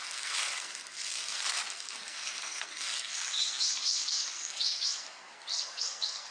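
A small bird chirping outdoors in quick runs of short, high notes through the second half. In the first couple of seconds, scuffing footsteps on wet ground are louder.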